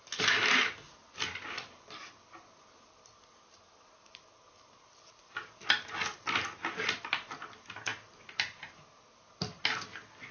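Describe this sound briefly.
K'nex plastic rods and connectors clicking and rattling as they are handled and their joints bent into place, with the parts knocking now and then on a wooden tabletop. The sounds are faint scattered clicks and short rattling clusters with quiet gaps between.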